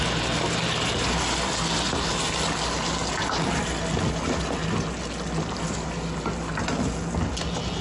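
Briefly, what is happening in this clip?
Pot of chicken adobo on the heat.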